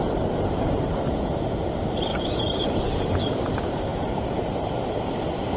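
Heavy ocean surf breaking against a rock shelf: a steady, rumbling rush of water noise.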